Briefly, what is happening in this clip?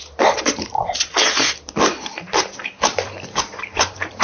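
Close-miked mouth sounds of a man chewing beef short-rib meat and rice: a dense, irregular run of wet smacks and clicks.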